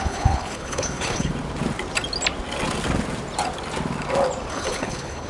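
Great tits landing, hopping and pecking on a wooden bird feeder: scattered light taps, knocks and clicks, with a few brief high notes and some soft low thuds.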